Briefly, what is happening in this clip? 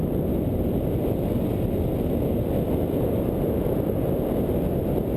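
Airflow buffeting the microphone of a camera carried on a paraglider in flight: a loud, steady rumble of wind noise.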